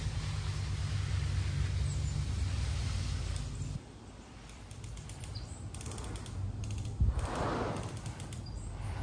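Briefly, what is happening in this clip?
Garden hose spray nozzle spraying water.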